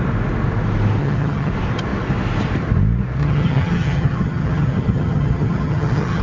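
Car engine running under way with road and wind noise, heard from inside the cabin. The engine note shifts in pitch about two and a half seconds in.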